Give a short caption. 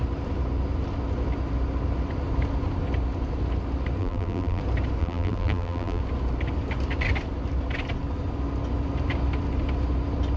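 Cummins diesel engine of a 2016 International school bus running as the bus drives along, heard from the driver's seat.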